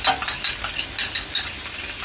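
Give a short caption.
Metal spoon scraping and clinking against a ceramic bowl as thick yogurt is spooned out into a steel kadai: a quick run of small ringing clicks.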